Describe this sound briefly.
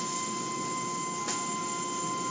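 Automatic tunnel car wash heard from inside the car: hanging cloth mitter strips sweeping and slapping over the body amid spray and machinery noise, with a few sharp slaps.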